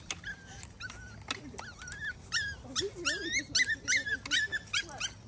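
Yorkipoo puppy on a leash whining in a string of short, high-pitched yelps, coming about three a second and getting louder from about two and a half seconds in. The puppy is protesting being pulled along on the leash.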